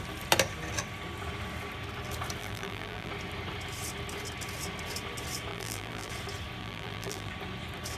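A pot of vegetables, chicken and broth simmering on the stove, a steady bubbling hiss with faint crackles. Two sharp knocks of a utensil against the pot about half a second apart right at the start.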